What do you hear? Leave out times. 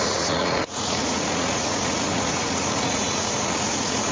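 Compressed-air spray gun hissing steadily as it sprays glaze finish onto a wooden panel, with a steady mechanical drone underneath.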